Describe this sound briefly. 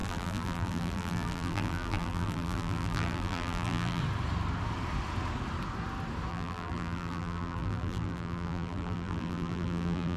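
Metal ladle scraping and clanking against a steel wok while fried rice is stir-fried, with sizzling.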